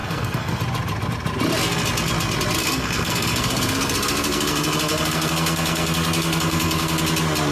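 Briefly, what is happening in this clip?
A Yamaha motorcycle engine running steadily.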